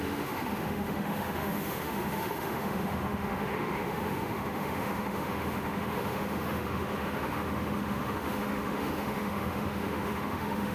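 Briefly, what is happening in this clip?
Steady drone of a passenger river launch's engine under way, mixed with the loud rush of churning wake and waves along the hull.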